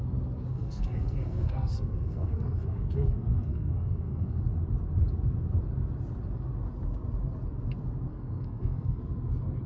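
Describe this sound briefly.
Steady low road and engine rumble inside a moving Honda car's cabin, with occasional faint clicks.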